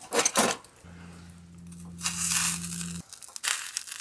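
A few light taps on the wire grill grate, then a hissing crackle from about two seconds in as fresh trout is laid on the hot grate over charcoal. A steady low hum runs beneath it for a couple of seconds and stops.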